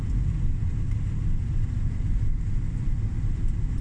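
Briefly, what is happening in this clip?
Steady low rumble of a car being driven, heard from inside the cabin: engine and tyre-on-road noise, with a faint steady high whine.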